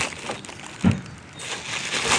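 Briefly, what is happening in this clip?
Plastic air-cushion packaging and bubble wrap crinkling and rustling as it is pulled away from new fishing rods in a cardboard box, with many sharp crackles.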